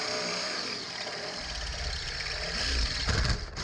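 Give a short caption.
Power drill boring out a bolt hole in a metal bracket, drilled dry without cutting fluid.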